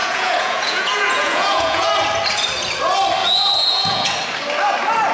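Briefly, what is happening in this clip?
Handball game sounds in an echoing sports hall: the ball bounces on the hardwood court while players and spectators shout and chatter.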